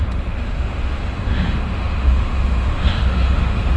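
Yamaha Mio 125 motor scooter riding along, its engine and road noise under a steady, gusting low rumble of wind on the helmet-camera microphone.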